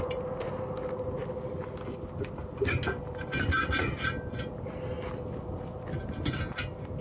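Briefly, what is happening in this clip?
Road traffic going by on an interstate highway.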